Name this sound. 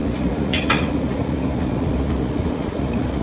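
cutlery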